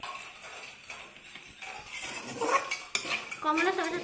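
Metal slotted spatula scraping and clinking against an old iron kadai as noodles and cabbage are stir-fried and tossed, with a little sizzle. A person's voice comes in over it in the second half.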